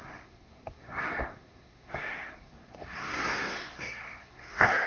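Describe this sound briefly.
Harbor Breeze Saratoga ceiling fan running with a bad capacitor, heard faintly.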